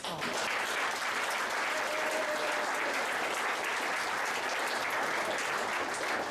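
Audience applauding, starting about half a second in and fading just before the end.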